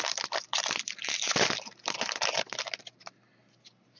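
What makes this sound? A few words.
foil wrapper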